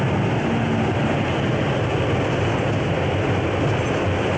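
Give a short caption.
Diesel locomotive engine running steadily, heard from inside the cab as the train moves slowly along the track.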